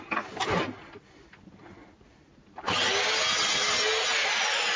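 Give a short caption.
Metabo sliding mitre saw cutting 12 mm birch plywood: a few knocks as the piece is set against the fence, a short silence.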